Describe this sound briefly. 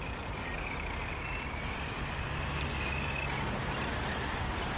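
Brushed electric motor and gears of a Helion Dominus 10SC RC short-course truck whining, the pitch gliding up and down with the throttle, over a low steady rumble.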